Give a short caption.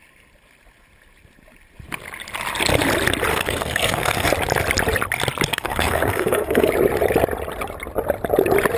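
Moving shallow water heard by a camera held just under the surface.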